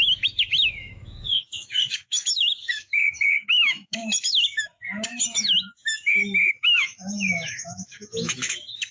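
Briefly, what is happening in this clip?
Oriental magpie-robin singing: a long, fast, varied run of whistles, chirps and trills with only brief pauses.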